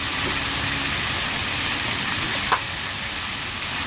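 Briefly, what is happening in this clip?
Sliced asparagus, button mushrooms and onion sizzling steadily in hot oil in a wok.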